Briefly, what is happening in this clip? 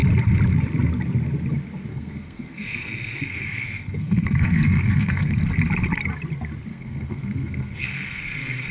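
Scuba diver breathing through a regulator, heard through an underwater camera housing: a short hiss of inhalation.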